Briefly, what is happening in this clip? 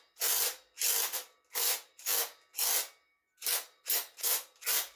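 Cordless impact wrench run in about a dozen short trigger bursts, tightening an engine-mount bolt on a KX85 dirt bike.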